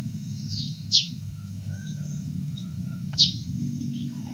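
A small bird chirping in short, sharp, high calls that drop in pitch, a couple about a second in and another a little past the middle, over a steady low hum.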